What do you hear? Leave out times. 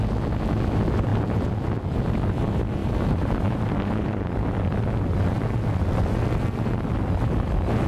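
DJI Phantom 2 quadcopter's electric motors and propellers running steadily in flight, picked up by the GoPro mounted on the drone: a steady hum that wavers slightly in pitch, under a rush of wind noise on the microphone.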